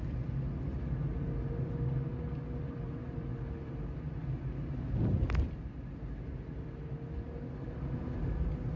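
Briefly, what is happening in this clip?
A car driving, with steady engine and road rumble and an engine note that rises and falls. A few sharp knocks break through.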